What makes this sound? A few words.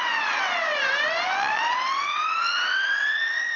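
siren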